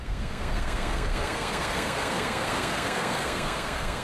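Small waves breaking and washing up over a stony shore, settling into a steady rush about one and a half seconds in, with wind buffeting the microphone.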